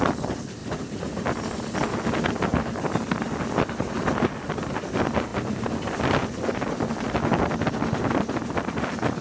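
Wind buffeting the microphone over the running noise of a train hauled by the BR Standard Class 9F steam locomotive 92203 Black Prince, with frequent short, sharp knocks through it.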